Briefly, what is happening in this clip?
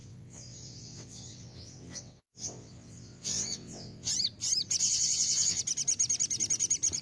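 Male olive-backed sunbird singing.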